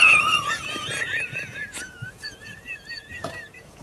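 A man's voice breaking into a long, thin, high-pitched squeak that wavers up and down like a whistle, loudest at first and fading out near the end. It is the damaged voice left by a botched tonsil operation.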